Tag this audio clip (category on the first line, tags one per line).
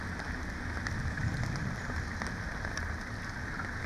Soundscapes > Nature
sound-installation
field-recording
data-to-sound
natural-soundscape
soundscape
alice-holt-forest
nature
phenological-recording
raspberry-pi
weather-data
Dendrophone
artistic-intervention
modified-soundscape